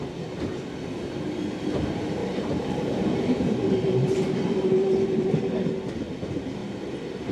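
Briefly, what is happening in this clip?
Train hauled by a class 52 steam locomotive running along the track, a steady running noise. A held tone comes and goes several times.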